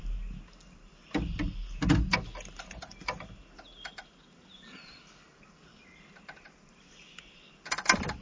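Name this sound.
fish splash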